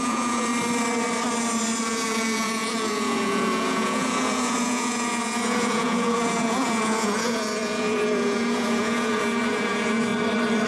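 Several radio-controlled racing boats running at speed, their motors making a loud, steady high-pitched buzz, with the pitch wavering slightly as they go through the turns.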